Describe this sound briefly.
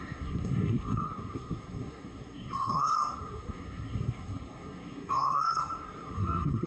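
Asian koel calling.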